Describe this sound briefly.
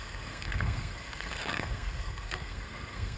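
A kayak running whitewater rapids: rushing water with a low rumble of wind and water on the microphone. Sharp splashes of waves breaking over the boat and against the camera.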